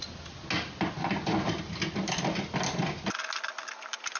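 Socket wrench working the bolt of a car battery hold-down bracket: a run of irregular metallic clicks and taps. The low background drops away abruptly about three seconds in while the clicking goes on.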